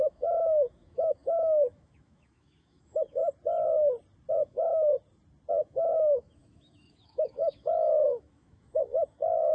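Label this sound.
dove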